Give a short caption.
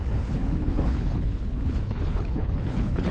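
Wind buffeting the microphone while riding down a groomed ski run, with the hiss of sliding over packed snow swelling and easing through the turns.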